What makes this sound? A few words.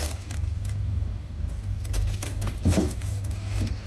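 frost scraping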